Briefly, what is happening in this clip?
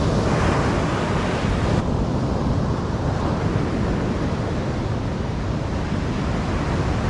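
Ocean surf breaking on a beach, a steady rush of waves with wind on the microphone. The sound shifts abruptly a few times.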